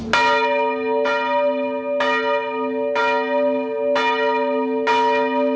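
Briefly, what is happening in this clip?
Swinging bronze church bell tuned to b′.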